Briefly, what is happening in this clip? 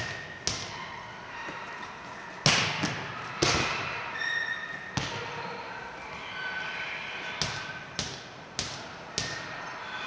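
Volleyballs being struck and bouncing on a hardwood gym floor: many sharp, irregular smacks and thuds, each ringing on in the echo of a large gymnasium.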